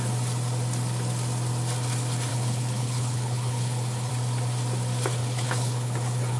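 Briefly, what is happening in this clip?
Ground beef sizzling as it browns in a skillet, stirred and broken up with a wooden spatula that scrapes and clicks against the pan now and then, over a steady low hum.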